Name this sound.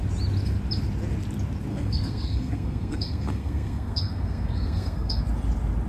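bird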